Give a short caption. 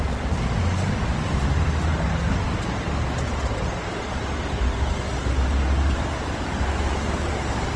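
Steady freeway traffic noise with a deep low rumble underneath.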